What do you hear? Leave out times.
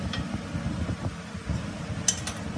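Workshop machinery running steadily, with scattered sharp metallic clinks and taps as a truck flywheel is handled and set in a lathe chuck.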